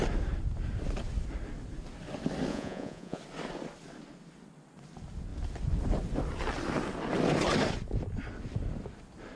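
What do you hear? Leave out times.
Snowboard edges scraping and carving through chopped snow, coming in surges with each turn.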